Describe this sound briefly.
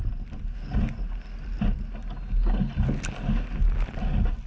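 Wind buffeting the microphone of a camera in the bow of a sailing dinghy, with water slapping and splashing against the hull as it drives through choppy water. The sound is a constant loud rush with frequent irregular sharp splashes and knocks.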